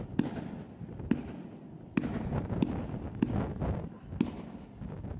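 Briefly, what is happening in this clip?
Professional fireworks display: a dense, rapid stream of bangs and crackling.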